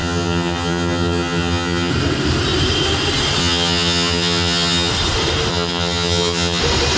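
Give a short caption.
Boeing 777 airliner's jet engines running at power as the airliner rolls along the runway. The noise grows steadily louder.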